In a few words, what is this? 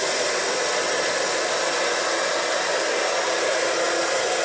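hair dryer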